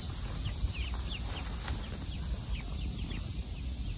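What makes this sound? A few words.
insects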